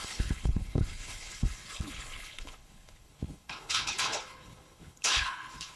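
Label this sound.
washing water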